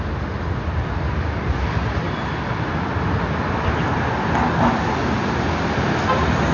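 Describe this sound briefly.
Road traffic on a city street.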